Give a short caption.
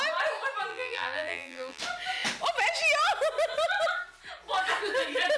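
Excited shrieking, shouting and laughing voices, with repeated sharp slaps and smacks as people scuffle at close quarters.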